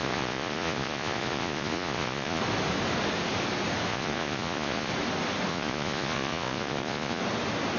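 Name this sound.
ocean surf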